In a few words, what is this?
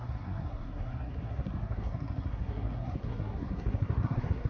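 motorcycle engine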